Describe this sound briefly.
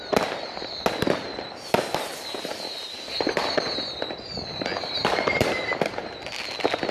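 Fireworks going off without a break: many overlapping bangs of firecrackers and shells over a constant crackle, with short high whistles.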